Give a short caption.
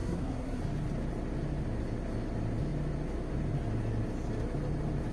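Heavy truck's engine idling, a steady low rumble heard from inside the cab.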